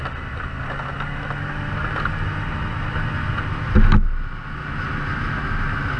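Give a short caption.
A motor running steadily.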